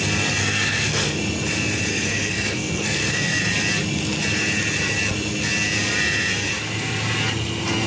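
A tool working metal in repeated strokes, each about a second long with short breaks between, over a low steady hum.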